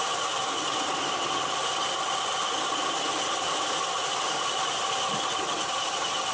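Wood lathe running steadily at a slow speed of about 440 RPM, giving an even motor hum with a few steady whining tones, while sanding paste is rubbed onto the spinning blank with a paper towel.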